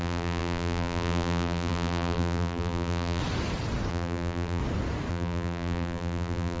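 Heavy ocean surf breaking and washing over a rock shelf: a steady, loud rush of whitewater with no let-up.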